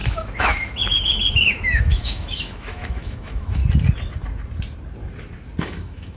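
Birds calling: short notes at the start, then a high whistled call that drops in pitch a second or so in. Compost soil is poured from a plastic pot into a planter and pressed down by hand, making a low rustle, heaviest about one and a half and three and a half seconds in.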